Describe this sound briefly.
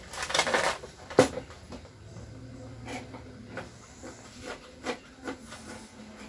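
Scattered light knocks and clicks from an LCD TV panel being handled on a workbench.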